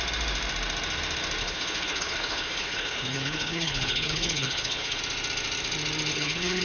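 Steady, rapid mechanical rattle like a running engine, with a faint voice rising and falling twice in the second half.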